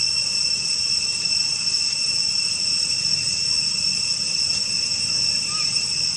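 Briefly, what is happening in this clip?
A steady, high-pitched insect drone over a low background rumble.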